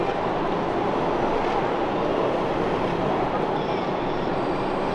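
Model Liebherr 960 excavator's metal crawler tracks and drive motors grinding and clattering steadily as it crawls up onto a low-loader trailer.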